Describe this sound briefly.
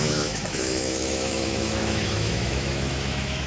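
Yanmar EF514T farm tractor's diesel engine running steadily under load as it drags a disc implement through brush.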